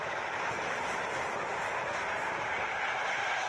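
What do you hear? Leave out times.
Freight train hauled by a Bombardier Traxx F140 DC electric locomotive.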